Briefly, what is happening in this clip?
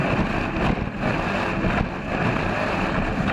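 Trophy truck running at high speed over desert dirt, heard from beneath the rear axle: a loud, steady rush of engine and driveline noise mixed with wind and dirt spraying off the tyres.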